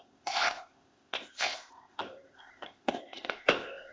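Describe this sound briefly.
About a dozen short, irregular clicks, clinks and scrapes: potassium permanganate crystals being taken from their plastic reagent jar into a small porcelain dish.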